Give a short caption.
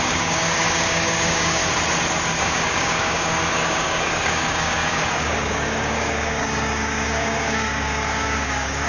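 Diesel engine of a tracked loader running hard as it pushes sand into a berm, its pitch rising and falling with the load, over a steady low hum.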